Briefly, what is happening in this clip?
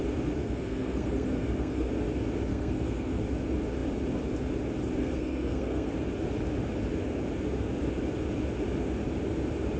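Steady hum of a jet airliner's engines at taxi power, heard inside the passenger cabin; it holds an even pitch and loudness throughout.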